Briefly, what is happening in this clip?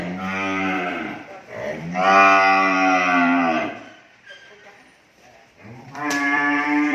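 Cattle mooing: three long moos, one after another with short pauses between.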